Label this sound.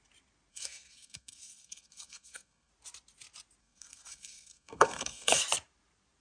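packaging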